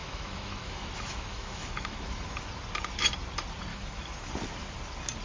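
A few faint, sharp metallic clicks of a hand tool on a solar-panel mounting clamp and rail, the loudest about three seconds in, over a steady low background hiss.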